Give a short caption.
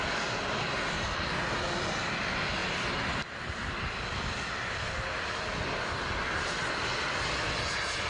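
Gas turbine engines of radio-controlled model jets running in flight: a loud, steady rushing roar.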